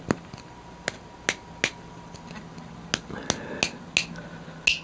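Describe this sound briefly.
Two halves of a painted wooden Russian nesting doll twisted against each other to line up the painted figure.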